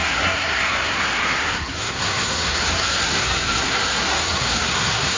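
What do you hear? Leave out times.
Steady downpour of rain falling onto flooded ground.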